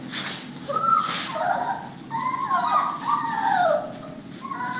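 Several young Rhodesian Ridgeback puppies whining and squeaking, short high calls overlapping and sliding up and down. The calls start about a second in, after a couple of brief rustles.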